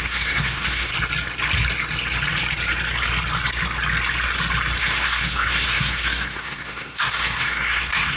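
Coconut-milk sauce with chicken simmering in a frying pan: a steady hiss of fine bubbling and crackling. It jumps back up suddenly about three-quarters of the way through.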